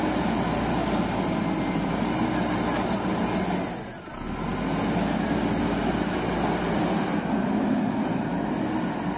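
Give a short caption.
JCB backhoe loader's diesel engine running hard and revving up and down repeatedly as the machine drives and works its bucket. A fainter whine glides down and back up with each change in revs.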